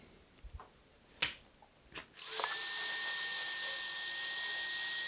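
Electric heat gun switched on after a few light clicks, its whine rising quickly as it spins up, then running steadily with a rush of hot air, shrinking a solder sleeve onto a shielded cable's braid.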